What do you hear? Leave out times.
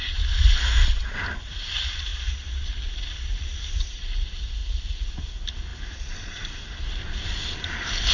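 Wind buffeting the camera microphone as a low rumble.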